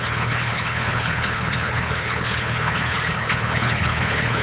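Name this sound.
tractor engine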